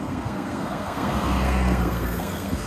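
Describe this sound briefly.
Street traffic: cars passing one after another, each swelling up and fading away, with a low engine rumble under some of them.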